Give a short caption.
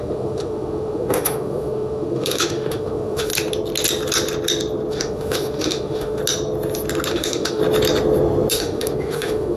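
Small plastic and metal spray-gun parts being fitted together by hand: a string of light clicks and scrapes as a spring and needle go into the nozzle housing and a threaded fitting is turned on.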